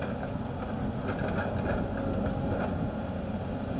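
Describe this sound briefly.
Volvo crawler excavator's diesel engine running steadily under work, with a faint whine that comes and goes.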